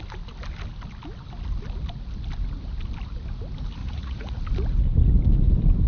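Wind buffeting the microphone as a low rumble, growing louder about four and a half seconds in, with a few faint short chirps above it.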